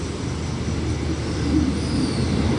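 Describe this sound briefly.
Four-car passenger train pulling into the station and slowing to a stop.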